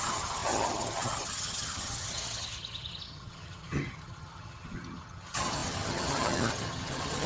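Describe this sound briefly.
Garden hose spraying water onto a car's body and windshield.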